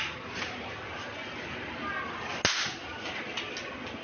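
A single sharp click about two and a half seconds in, over a low steady hiss.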